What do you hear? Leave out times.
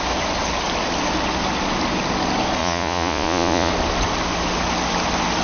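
Water running steadily through and over a beaver dam, an even trickling rush.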